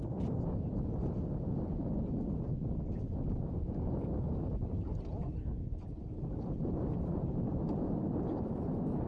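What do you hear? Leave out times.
Wind buffeting the microphone of a camera on an open boat.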